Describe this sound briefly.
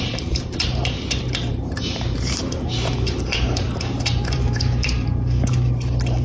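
Prehensile-tailed porcupine gnawing and chewing corn on the cob: irregular crunches and sharp clicks as kernels are bitten off, over a steady low hum.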